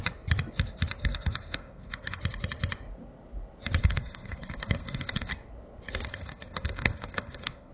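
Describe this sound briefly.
KBDFANS x MITO Laser linear mechanical keyboard switches (cyan 60 g and pink 70 g) being typed on under keycaps: fast runs of key clacks from keys bottoming out and springing back, broken by brief pauses.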